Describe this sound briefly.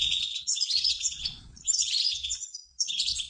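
A mixed group of European goldfinches, males and females, twittering in rapid high chatter with brief pauses, like a flock in flight: the goldfinch 'batbata' call used to stimulate male goldfinches to sing.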